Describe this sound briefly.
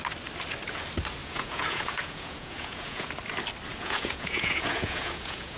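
Scattered small clicks, ticks and rustles of a wire snare being handled and run up high on a tree, with gloved hands brushing the branches.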